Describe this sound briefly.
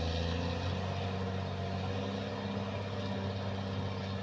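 Caterpillar D6R XL crawler bulldozer's diesel engine running steadily as it pushes earth with its blade.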